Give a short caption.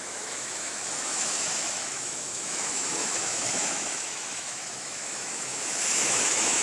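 Small sea waves washing up onto a sandy beach.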